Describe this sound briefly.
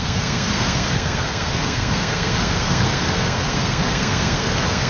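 Tornado storm wind blowing hard, with driving rain and wind buffeting the microphone in a heavy low rumble.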